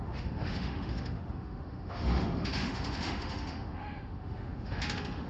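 Freight cars rolling slowly in a switching move: a low rumble of wheels on rail with scattered metallic clanks, and a heavier clunk about two seconds in.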